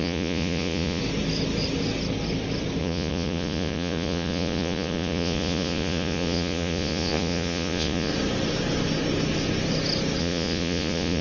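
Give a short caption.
Outdoor rural background.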